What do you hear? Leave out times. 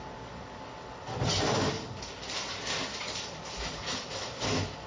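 Someone moving about a kitchen and handling things.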